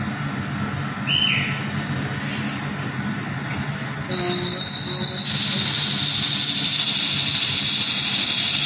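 High-pitched, rapidly pulsing insect trilling, cicada- or cricket-like, that starts about one and a half seconds in after a brief high chirp and grows louder, stepping up in pitch about halfway through.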